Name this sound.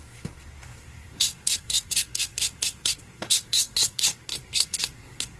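mortar and pestle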